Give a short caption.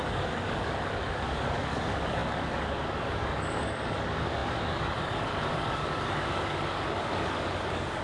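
Heavy diesel truck engines running as trucks move off slowly one after another, a deep, steady engine rumble.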